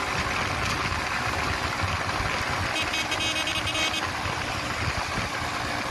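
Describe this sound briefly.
Small motorcycle riding at speed on the open road: engine running under a steady rush of wind buffeting the microphone.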